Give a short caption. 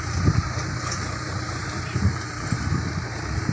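Mahindra 475 DI tractor's diesel engine running steadily under load as it pulls a cultivator through dry soil.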